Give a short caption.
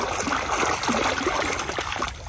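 Muddy water sloshing and squelching in a shallow ditch as hands grope through the mud for fish, in short irregular swishes.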